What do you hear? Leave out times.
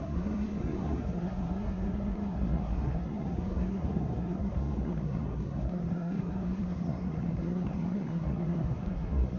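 Truck engine and tyre noise heard from inside the cab while cruising at a steady speed: an even low drone with no change in engine pitch.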